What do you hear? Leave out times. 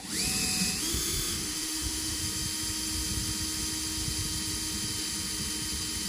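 Cordless drill with a number 16 bit drilling into the swaged steel axis pin of an AK mag catch, run slowly under heavy feed pressure to weaken the swage so the pin can be punched out.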